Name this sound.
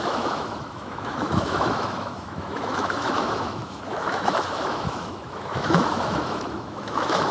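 river waves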